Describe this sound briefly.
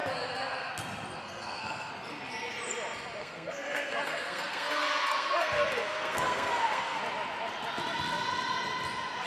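Basketball game sounds in a reverberant sports hall: the ball bouncing on the court among players' and spectators' shouts and calls.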